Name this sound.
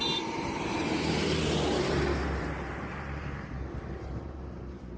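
vehicle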